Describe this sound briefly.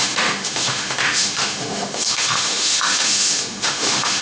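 A sheet of printer paper rustling and crinkling as it is folded and the creases are pressed flat by hand, in many short, irregular crackles.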